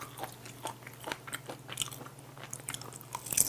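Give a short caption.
Biting and chewing crispy sauced fried chicken wings: repeated sharp crunches of the fried coating.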